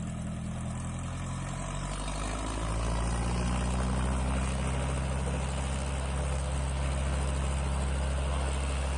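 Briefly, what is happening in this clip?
Robinson R22 helicopter running on the ground after startup: its four-cylinder Lycoming piston engine and turning rotor make a steady, even engine note.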